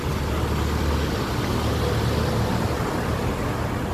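A vehicle engine running steadily with a low hum, under an even wash of water and wind noise from the flooded street.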